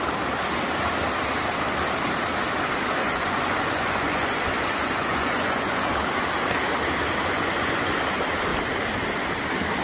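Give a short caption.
Small waterfall pouring over rocks and splashing into a pool.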